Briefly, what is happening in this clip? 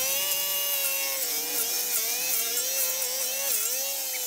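Small petrol-engined yard tool running at high speed with a whining note whose pitch sags and recovers several times as it takes load.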